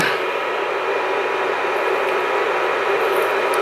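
Steady fan hum and hiss with a few faint, steady high tones from a Z Potter induction heating plate running while it warms a blush compact to loosen the pan's glue.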